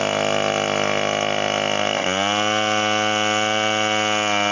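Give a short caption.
Gasoline chainsaw running under load as it rips lengthwise along a coconut log in freehand milling.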